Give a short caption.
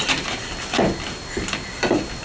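Wooden bear toy being worked by a toddler's hands: a handful of light, irregular wooden clicks and knocks.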